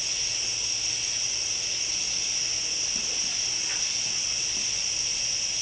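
A steady high-pitched hiss that holds one even level throughout, with a few faint ticks.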